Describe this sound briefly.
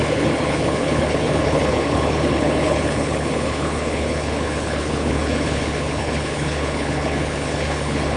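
Large vertical band saw running with a steady hum, its blade ripping lengthwise through a squared timber being fed along the table.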